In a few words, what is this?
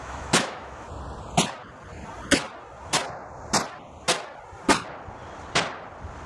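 rifle gunshot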